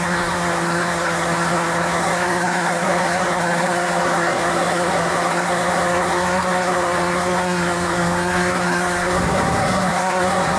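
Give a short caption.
Cheerson CX-20 quadcopter's brushless motors and propellers whining steadily in flight, heard from its own onboard camera.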